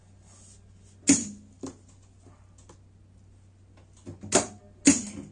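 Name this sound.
sewing machine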